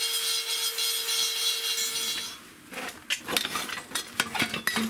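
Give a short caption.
Workshop metalworking sounds.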